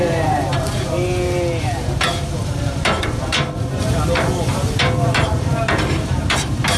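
Food frying and sizzling on a hot cooking surface, with sharp, irregular knocks of a cooking utensil that come more often in the second half.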